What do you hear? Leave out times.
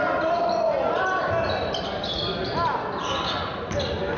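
Indoor basketball game sounds in a gymnasium: a basketball dribbling on the hardwood court in repeated short knocks, under continuous voices of players and spectators calling out, echoing through the hall.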